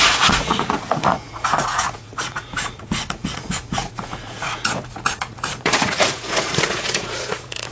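Pen scratching on paper, writing in a notebook in a run of short, irregular strokes.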